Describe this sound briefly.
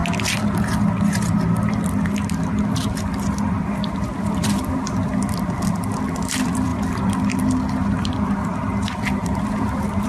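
Hands stretching and folding white fluffy slime, with many small sticky clicks over a steady low hum.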